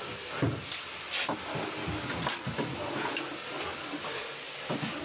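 Steady hiss of a vacuum cleaner running, with several knocks and clatters of hand tools being handled at a wall rack and a hammer taken down. The loudest knock comes about half a second in.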